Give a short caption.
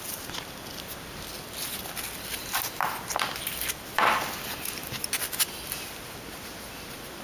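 A pointed metal tool scratching and scraping into soft, chalky cuttlefish bone in uneven rasping strokes, carving channels into a ring casting mould.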